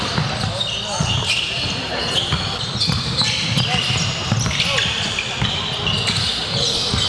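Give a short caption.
Live game sound in a gym: a basketball dribbled on a hardwood court with repeated bounces, sneakers squeaking, and indistinct voices echoing in a large hall.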